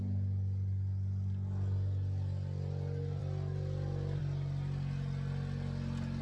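Car engine idling steadily and loudly.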